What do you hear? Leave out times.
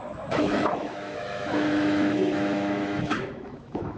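Electric overhead crane hoist running in short bursts as it lowers a heavy strapped log.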